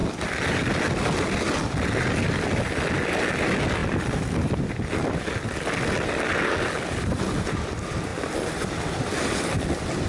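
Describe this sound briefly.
Wind rushing over the microphone of a camera on a moving Surly fat bike, mixed with the fat tyres rolling over packed snow and occasional knocks from the bike.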